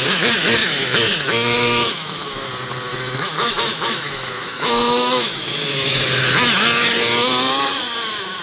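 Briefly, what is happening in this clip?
Thunder Tiger EK4 S2 nitro RC monster truck's Pro 70BX glow engine revving up and easing off over and over as the truck is driven, its pitch rising and falling with each blip of throttle.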